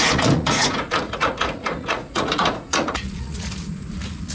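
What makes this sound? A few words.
ratchet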